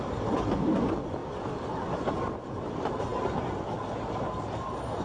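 Narrow-gauge railway carriage running along the line: a steady rumble of wheels on the track with several sharp clicks.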